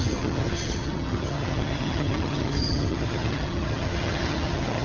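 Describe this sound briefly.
Freight cars rolling past on steel rails: a steady, loud rumble and rattle of wheels and car bodies.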